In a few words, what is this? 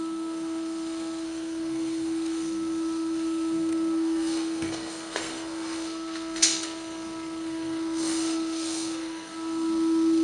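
tone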